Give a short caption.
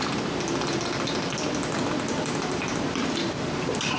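Thin plastic water bottle crackling and clicking in the hand as it is drunk from and handled.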